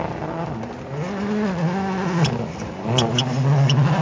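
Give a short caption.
Toyota Yaris WRC rally car's turbocharged 1.6-litre four-cylinder engine revving hard as the car slides on gravel. The engine pitch rises and falls repeatedly through gear changes and throttle lifts, and there are several sharp cracks.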